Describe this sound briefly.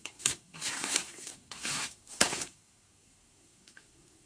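Pink fluffy slime squished, kneaded and stretched by hand against a wooden table, giving irregular crackling and popping.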